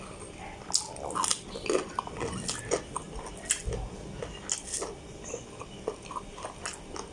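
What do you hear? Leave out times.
A person chewing a mouthful of rice and prawn curry, eaten by hand, with many short wet mouth clicks spread irregularly throughout.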